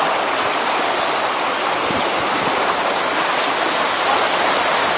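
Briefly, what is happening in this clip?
Fast floodwater of a swollen river rushing and churning in a steady roar of moving water.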